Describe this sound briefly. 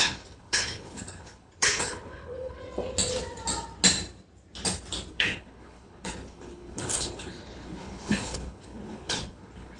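Metal forks and spoons clinking and scraping against ceramic plates in an irregular run of sharp clicks, mixed with the mouth sounds of eating noodles.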